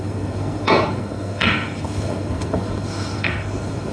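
Snooker shot: the cue tip strikes the cue ball with a sharp click about a second in, the cue ball clicks into an object ball under a second later, and a fainter knock of a ball follows near the end.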